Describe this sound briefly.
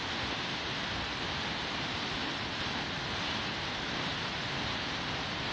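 Steady rush of a fast white-water mountain stream.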